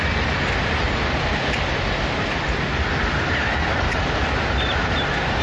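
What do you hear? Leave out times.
Outdoor dawn ambience: a steady low rumble and hiss.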